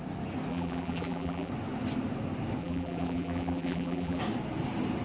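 Steady low rumble at a street jalebi-frying station, where a pan of hot oil sits over a burner, with a few light metallic clicks as tongs work the frying jalebis.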